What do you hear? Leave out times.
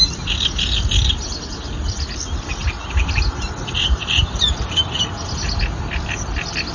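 Great reed warbler singing: loud, harsh, chattering phrases of repeated grating notes, with a low rumble underneath.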